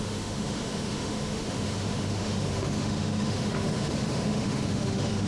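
Floured red mullet frying in oil and butter in a pan: a steady sizzle with a few small spits, growing slightly louder.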